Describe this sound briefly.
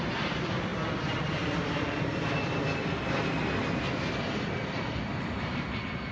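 Loud engine noise of an Airbus A320-family twin-jet airliner passing low overhead.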